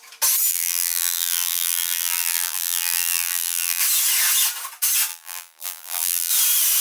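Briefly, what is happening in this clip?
Circular saw cutting metal diamond plate.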